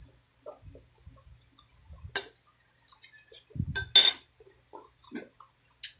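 A metal spoon clinks against a small glass bowl of dark sauce several times, loudest about four seconds in. Soft eating and chewing noises come in between.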